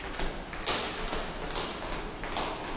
Slovenska ulica, Maribor, Slovenia - stairs, descending, steps